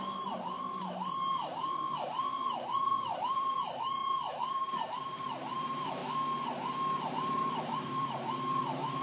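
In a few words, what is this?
fire engine siren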